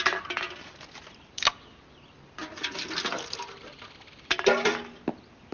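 Metal tin cans and a metal watering can being handled: a series of separate light metallic clinks and knocks with a short ring after each.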